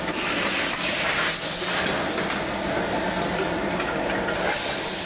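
Scraping, rustling and a few light clicks of a hand working among metal engine parts and hoses, over a steady hiss.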